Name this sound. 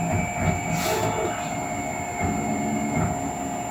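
3D printer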